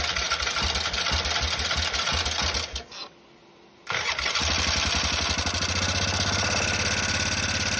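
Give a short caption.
1998 Yamaha Grizzly 600's single-cylinder four-stroke engine on the electric starter.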